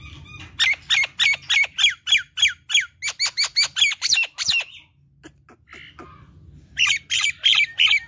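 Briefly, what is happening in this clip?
Common myna chattering loudly in rapid runs of harsh, clicking chirps. Four long bouts are broken by short pauses.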